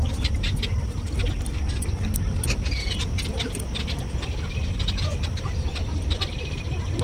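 Outdoor ambience: a steady low rumble of wind buffeting the phone microphone, with scattered small clicks and faint high chirps, likely birds. The chirps are clearest about three seconds in.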